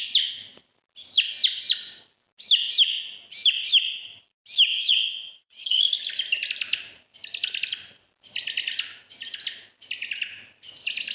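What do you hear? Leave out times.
Domestic chick peeping.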